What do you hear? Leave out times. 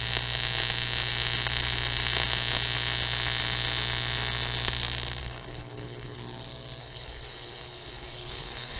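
AC TIG welding arc on 6061 aluminum tubing.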